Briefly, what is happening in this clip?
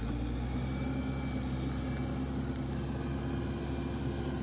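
Case backhoe loader's diesel engine running.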